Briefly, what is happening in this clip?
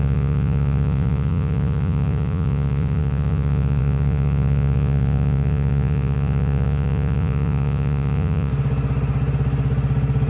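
Kawasaki Z650RS's 649 cc parallel-twin engine idling steadily just after being started.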